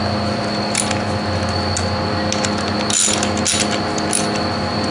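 Socket ratchet working the connecting-rod cap bolts inside a Briggs & Stratton single-cylinder engine's crankcase: a handful of separate sharp metallic clicks, the strongest two a little past the middle, over a steady hum.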